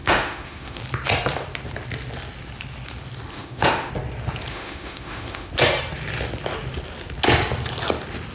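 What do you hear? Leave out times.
Hands kneading and folding glossy slime packed with foam beads and sprinkles.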